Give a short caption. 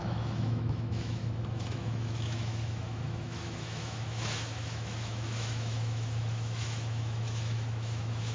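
Plastic masking sheeting crinkling and rustling as it is pulled from its box and shaken open, over a steady low hum.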